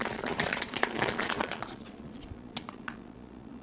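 Clear plastic packaging crinkling in quick, irregular crackles as a wax melt is handled and pulled out of its bag. The crackling is densest in the first two seconds, then thins to a few scattered clicks.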